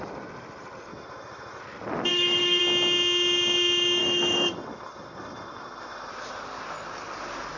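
A vehicle horn sounds one steady, unbroken note for about two and a half seconds, starting about two seconds in, over the steady wind and road noise of a motorcycle ride.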